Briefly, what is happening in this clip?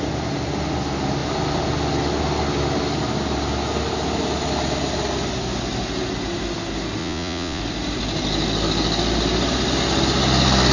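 Hino Dutro light trucks' diesel engines, loaded with sand, driving past on a gravel road.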